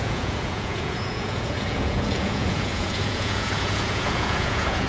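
Heavy rain falling on a city street, a steady hiss, with cars driving through the water on the wet road: tyre swish and a low engine hum from a small car passing close.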